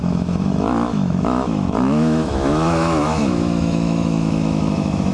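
Dirt bike engine heard from the rider's seat while riding on a dirt road. Over the first few seconds its pitch rises and falls several times as the throttle is worked, then it holds a steady note.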